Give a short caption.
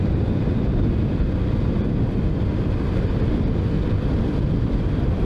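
Small motorcycle cruising at a steady speed, its engine note holding even under a constant rush of wind and road noise.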